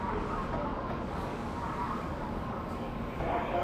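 Steady rumble and noise of a busy railway station platform, with indistinct voices that grow louder near the end.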